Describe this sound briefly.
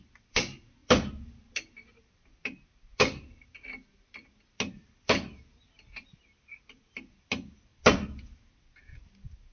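Hammer striking steel.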